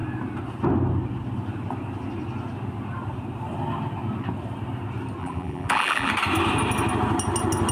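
Easyride 150N scooter engine running at idle, then throttled up about five and a half seconds in and running louder. A fast, even ticking rides on top of the engine near the end.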